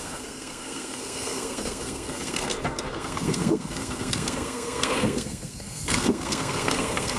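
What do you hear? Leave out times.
Mountain bike riding down a dirt jump trail: tyre and bike rattle noise with wind buffeting the microphone, rising and falling unevenly.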